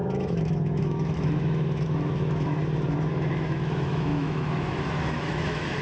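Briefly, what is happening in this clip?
Engine of a DFSK Optimus catering truck modified for drag racing, running at a steady note.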